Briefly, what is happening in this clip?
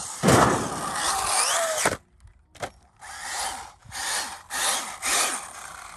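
Brushless electric RC car motor whining under hard throttle, with the tyres tearing over grass.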